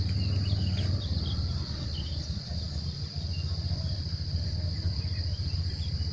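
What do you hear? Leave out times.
Insect chorus droning as one steady high-pitched note.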